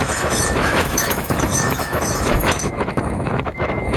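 Gusty wind noise during a severe windstorm, with scattered irregular clicks and knocks throughout.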